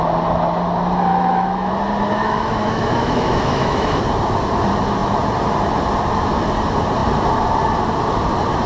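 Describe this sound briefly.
Porsche 996 GT2's twin-turbo flat-six at full racing pace.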